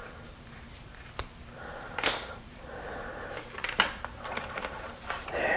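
Hands handling tape and parts on a workbench: rustling, scattered small clicks and taps, and a louder rubbing scrape near the end as a cap is worked onto the end of a tube.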